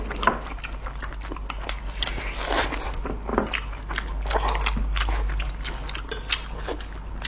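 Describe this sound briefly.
Close-miked eating sounds: chewing and biting, with frequent short sharp clicks scattered throughout, over a steady low hum.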